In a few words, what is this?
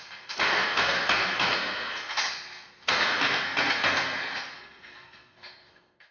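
airsoft pistol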